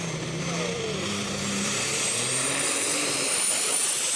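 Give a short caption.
Super stock pulling tractor's turbocharged engine running hard under full load as it pulls the sled.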